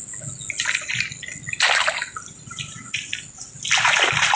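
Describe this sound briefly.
Hands splashing and sloshing in the shallow water of a flooded rice paddy, in about six short bursts.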